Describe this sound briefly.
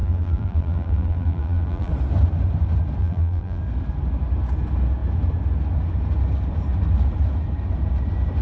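Airbus A380 with Engine Alliance GP7200 engines taxiing, heard from inside the cabin: a steady low rumble from the engines at taxi power and the airframe rolling.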